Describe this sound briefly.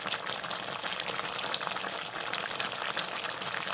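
Soy-sauce braised chicken (jjimdak) bubbling steadily in its pot, a continuous simmer with many small pops of bursting bubbles.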